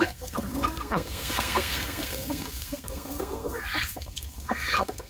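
A flock of chickens clucking quietly while feeding, with short scattered calls.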